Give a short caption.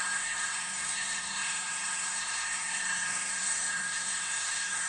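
Mini USB-powered leaf-blower-style keyboard duster running: its small electric motor and fan give a steady whine.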